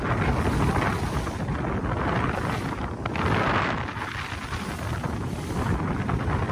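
Wind buffeting the microphone on a moving boat, over the rush of water and spray along the hull, with the hiss swelling twice.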